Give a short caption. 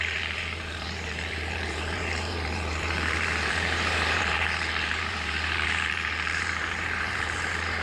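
Massey Ferguson 8480 tractor's six-cylinder diesel engine running steadily under load while pulling an eight-furrow plough.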